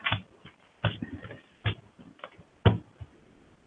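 A run of irregular small clicks and taps, about eight in all, with the loudest one about two and a half seconds in, such as desk or keyboard handling picked up by a headset microphone over a video call.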